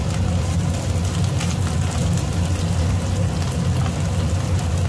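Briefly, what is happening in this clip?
Marinated beef slices sizzling and crackling in hot butter in a frying pan, steady throughout, with a constant low hum underneath.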